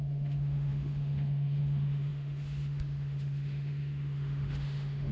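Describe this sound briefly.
A sailboat under way, with water washing along the hull and a loud, steady low hum that runs without a break.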